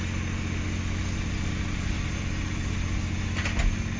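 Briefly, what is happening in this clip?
A ship's engine running steadily, a constant low drone heard inside the wheelhouse, with an occasional light knock.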